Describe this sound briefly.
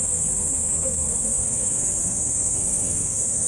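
Steady high-pitched drone of a summer insect chorus.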